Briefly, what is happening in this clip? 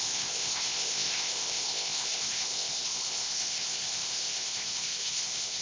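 Water running steadily with a hiss from a dismantled stop valve left open to drain, because the water supply cannot be shut off.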